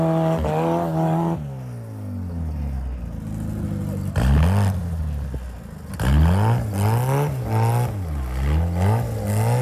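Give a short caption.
Off-road buggy engine revving hard in repeated surges, the revs climbing and dropping again and again.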